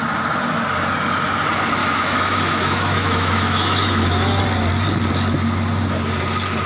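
A heavy goods truck drives past at close range, its engine running steadily. It gets louder toward the middle as it comes alongside, then fades as it goes by.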